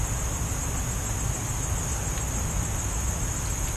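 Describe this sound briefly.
Outdoor pond-side ambience: a low wind rumble under a steady, high-pitched insect drone.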